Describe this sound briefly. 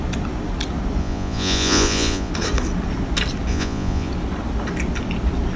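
Instant noodles being eaten close to the microphone.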